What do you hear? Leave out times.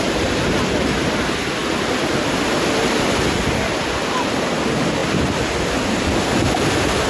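Small sea waves breaking and washing through the shallows in a steady rush of surf.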